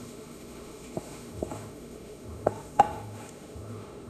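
Four light, short clinks, like something hard tapping a dish, coming as two pairs with the last two loudest and briefly ringing, over quiet room tone.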